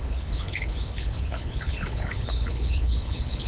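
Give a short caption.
A cat crunching dry kibble from a dish: faint, irregular little crunches and clicks.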